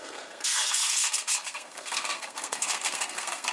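Charcoal pieces being tipped into a cast-iron grill: a loud rattling clatter with a rushing hiss, starting about half a second in.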